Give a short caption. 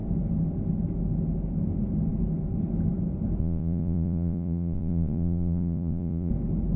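Steady cabin rumble inside a Boeing 737-900ER taxiing, its CFM56 engines at low thrust with a steady hum over the low roar and no build-up of power.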